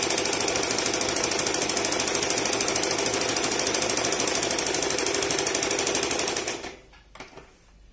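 Usha Stitch Queen electric sewing machine running steadily at speed, its needle rapidly stitching a zigzag overcast edge-finishing stitch along cloth. It stops about six and a half seconds in, followed by a few soft clicks of the cloth being handled.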